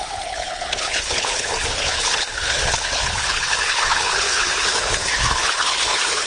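Water from a garden hose rushing through a Bunch O Balloons filler, filling its bundle of water balloons over a cooler of water: a steady gushing hiss that slowly grows louder as the balloons swell.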